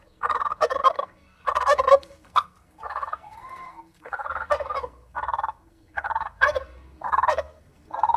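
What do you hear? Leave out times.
Animal calls in three stretches.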